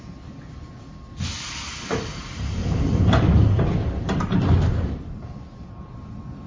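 205-series electric train at the station: a sudden sharp hiss of compressed air about a second in, then a few knocks and a low rumble as its pneumatic sliding doors close, fading out near the end.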